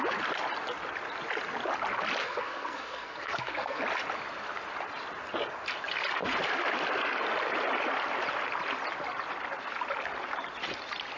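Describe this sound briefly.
Kayak paddling: water splashing and dripping off the paddle with each stroke, with scattered sharp knocks.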